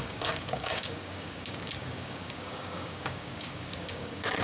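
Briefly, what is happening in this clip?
Small Phillips screwdriver backing screws out of a plastic laptop base: runs of light, rapid clicks and ticks as the driver turns and the screws come loose and are set down on the desk, with quiet pauses between screws.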